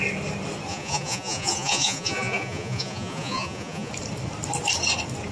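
A knife slicing raw chicken breast into cubes on a hard cutting board: faint cutting, with a sharp click of the blade on the board about one and a half seconds in and a few more clicks near the end.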